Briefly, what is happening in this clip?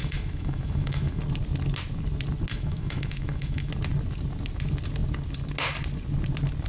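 Campfire of split logs burning: frequent small crackles over a steady low rumble.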